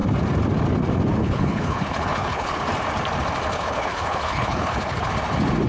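Fire-brigade crane truck's engine running to drive its hydraulic loader crane, mixed with wind buffeting the microphone. The low rumble eases off about one and a half seconds in and picks up again near the end.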